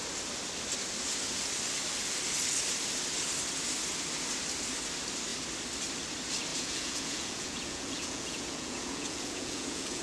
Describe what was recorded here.
sitting at the lake and listening to white noises of reeds